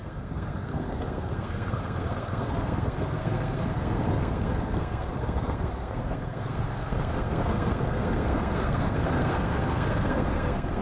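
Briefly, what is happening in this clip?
Motorcycle running on the road, with wind and road noise over the microphone.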